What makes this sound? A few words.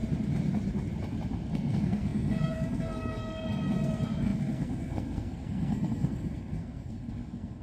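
train horn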